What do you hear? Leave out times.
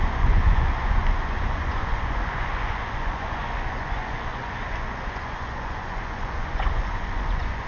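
Wind buffeting the microphone in uneven gusts, a low rumble that swells and fades.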